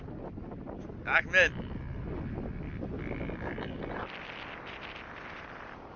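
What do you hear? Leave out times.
Low, steady outdoor wind noise with faint voices for most of the stretch.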